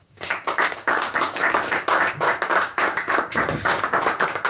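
A small audience clapping, the separate claps still distinct, starting about half a second in.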